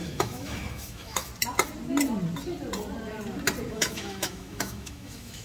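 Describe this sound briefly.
Metal chopsticks clicking against a dish while eating: a dozen or so sharp, irregular clicks.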